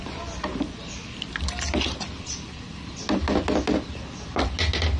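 Plastic ladle stirring a pot of coconut-milk vegetable broth and knocking against the aluminium pot, giving sharp clicks and knocks in small clusters about two, three and a half, and five seconds in, over a low steady rumble.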